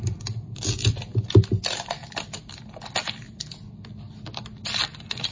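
Plastic Mini Brands capsule ball being handled and opened: a run of small sharp plastic clicks and taps, with short stretches of packaging rustle about two seconds in and near the end.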